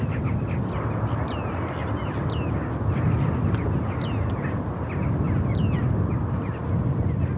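Bearded tits calling in a reed bed: many short, high call notes, each dropping slightly in pitch, scattered irregularly over a steady background hiss.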